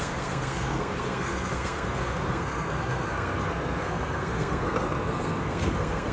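Steady background din of a busy public space, with faint, indistinct voices mixed into a constant rumble.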